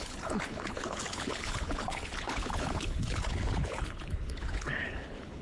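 A hooked golden rainbow trout splashing and thrashing at the water's surface as it is reeled in, in a run of short sharp splashes, with a low rumble about three seconds in.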